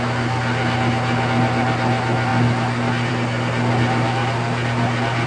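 Steady hum and whir of a hot air rework station's blower, heating solder paste to reflow a needle LED onto the instrument cluster's circuit board.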